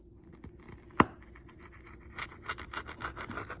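Metal pizza cutter wheel rolling through a baked pizza crust: a scratchy crunching in quick strokes over the last second and a half or so, after a single sharp click about a second in.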